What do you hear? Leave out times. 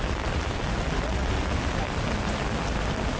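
Steady heavy rain falling, a constant hiss dotted with the small hits of many separate drops.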